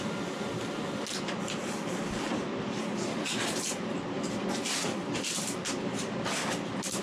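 About ten short, scratchy rustles and scrapes at irregular intervals over a steady low hiss: foam board and a hot knife being handled while cutting a model train layout's creek bed.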